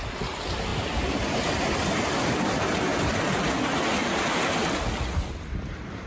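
Small waves washing in over a rocky shore, the surf swelling to a peak around four seconds in and then easing off.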